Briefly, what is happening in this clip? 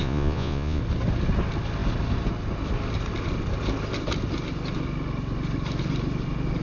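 Motorcycle engine running steadily on the move, with many small clicks and rattles over it.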